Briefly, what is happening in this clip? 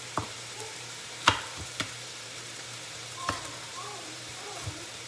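Chicken breast pieces sizzling steadily in a frying pan, with a few sharp knife strikes on a cutting board.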